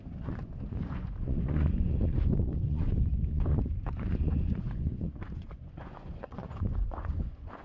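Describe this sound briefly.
Footsteps walking steadily on a rocky gravel trail.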